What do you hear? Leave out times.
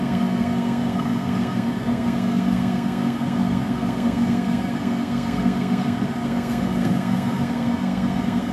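Steady low mechanical hum with a couple of faint clicks.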